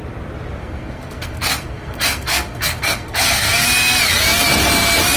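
Handheld cordless drill working into the plastic inner fender panel: about five short trigger blips, then a steady run from about halfway in, its motor whine dipping slightly as it takes load.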